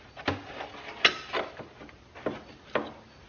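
A handful of short knocks and clicks as the lower side body panel behind a C4 Corvette's front wheel is worked loose from its clips and pulled off the car.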